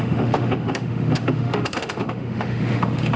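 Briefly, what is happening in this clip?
Ratcheting bench vise clicking through a run of ratchet strokes as it is tightened to squeeze a polyurethane bushing into a suspension trailing arm, over a steady low hum.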